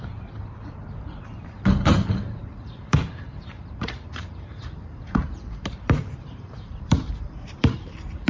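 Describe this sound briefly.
Ball bouncing on a paved driveway.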